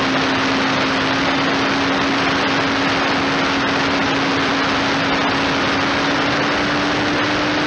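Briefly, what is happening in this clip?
Airflow rushing over the onboard camera of an RC flying wing in flight.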